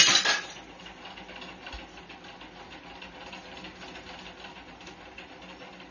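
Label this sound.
clatter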